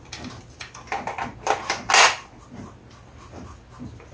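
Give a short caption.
Scattered sharp clicks and clinks of bolts and hand tools being handled while the rear-end cover is refitted.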